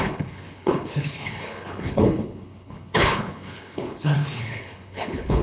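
A person doing burpees on a rubber floor mat: repeated thuds of hands and feet landing as he drops to a plank and jumps back up, with hard breathing between them, about two reps' worth.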